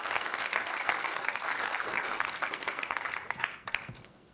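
Audience applauding, many hands clapping at once; the applause dies away about four seconds in.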